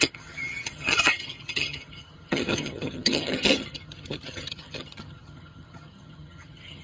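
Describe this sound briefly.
Metal golf-green repair tools, a cup-puller hook and a hand hole cutter, clinking against the metal hole cup and scraping into turf in a string of irregular knocks, clinks and scrapes. A steady low rumble runs underneath.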